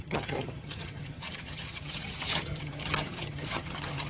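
Plastic wrapping of a new panel air filter crinkling and crackling in short bursts as it is handled, over a steady low hum.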